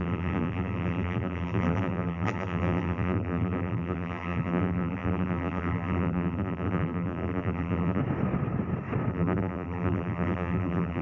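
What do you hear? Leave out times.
Passenger train running at speed, heard from an open coach window: a steady loud rumble of wheels on the rails mixed with rushing wind.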